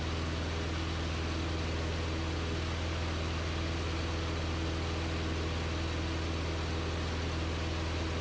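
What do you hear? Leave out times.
Light aircraft's piston engine and propeller running steadily in flight, heard from inside the cockpit as an even drone with a strong low hum and no change in pitch.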